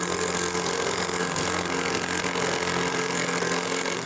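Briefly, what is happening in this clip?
INGCO S12 12 V cordless impact driver driving a hex-head screw into mahogany without a pilot hole, its impact mechanism hammering under load.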